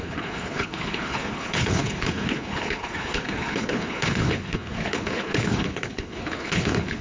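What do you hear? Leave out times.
Aerial fireworks shells bursting during the finale barrage: many sharp bangs in quick, irregular succession over a continuous low rumble.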